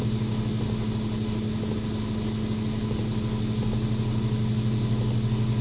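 Computer mouse button clicking repeatedly, each click a quick paired tick, about once a second, over a steady low hum.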